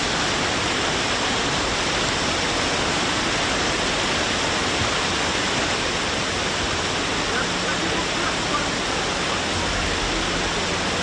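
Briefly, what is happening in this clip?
Fast-flowing floodwater rushing through a flooded street: a steady, even rush of water.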